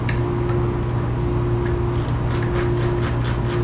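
Ratchet wrench clicking as a nut is run on: one sharp click just after the start, then from about two seconds in an even run of quick clicks, three or four a second. A steady low hum sits underneath.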